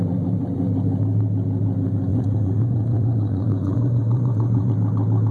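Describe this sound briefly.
Inboard engine of a Hacker-Craft mahogany runabout running steadily just after starting.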